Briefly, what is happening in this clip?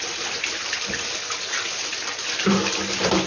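Dirty water jetting out of the opened drain plug of a clogged central-heating panel radiator and splashing into a plastic basin: a steady rushing splash that starts abruptly. This is sludge and dirt being flushed out of the radiator.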